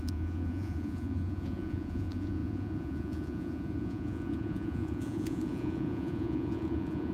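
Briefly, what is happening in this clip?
Cabin noise of a Boeing 737-900 taxiing.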